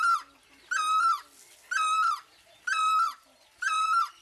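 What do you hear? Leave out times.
Great barbet calling.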